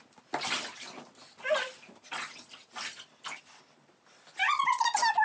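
A dog whining while being bathed: two short whines early on, then one long wavering whine near the end that falls in pitch. Water splashes in the tub between them.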